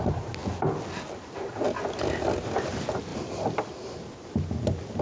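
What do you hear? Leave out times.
Irregular clicks, knocks and creaks of a ratchet and lock ring tool working loose the lock ring on a Volkswagen Beetle's fuel pump.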